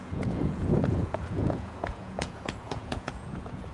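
Footsteps of a person running on paving, quick regular steps about three a second.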